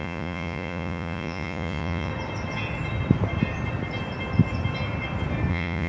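Low, steady rumble of wind buffeting a handheld microphone outdoors, with a few soft knocks about three and four seconds in.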